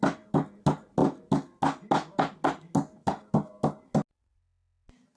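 Wooden meat mallet pounding chicken breast through cling film on a cutting board: steady, evenly spaced blows about three a second, stopping about three and a half seconds in.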